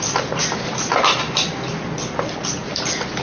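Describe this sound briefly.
Ratchet wrench turning the Audi R8's 4.2 V8 over by hand at the crankshaft, two full revolutions to check the cam timing.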